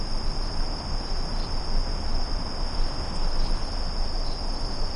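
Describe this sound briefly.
Crickets trilling steadily at a high pitch, over faint background hiss.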